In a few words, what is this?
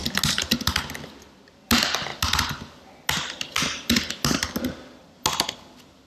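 keyboard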